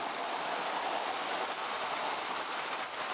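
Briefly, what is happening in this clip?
Vintage clockwork tinplate O-gauge train running on tinplate track.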